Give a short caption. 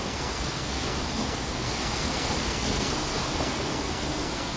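Strong storm wind and heavy rain making a steady rushing noise, with wind rumbling on the microphone.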